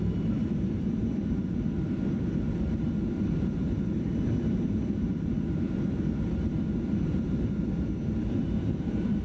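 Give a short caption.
Cabin noise of a Boeing 737-400 with CFM56-3C1 engines, steady while the jet taxis onto the runway.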